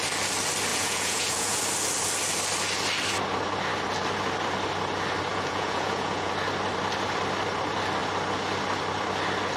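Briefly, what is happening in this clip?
A truck engine running steadily at idle.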